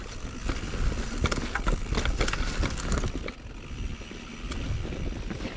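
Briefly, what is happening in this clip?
Mountain bike riding down a rough dirt trail: tyres rumbling over dirt, roots and stones, with frequent knocks and rattles from the bike.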